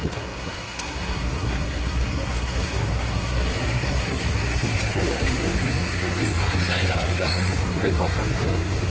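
Busy city street: a steady low rumble of road traffic, with passers-by talking nearby, their voices more prominent in the second half.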